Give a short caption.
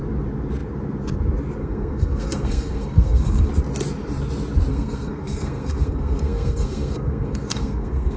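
Paper and sticker-sheet handling: hands smoothing journal pages and lifting a thin sticker sheet, giving scattered light rustles and small ticks over a steady low hum.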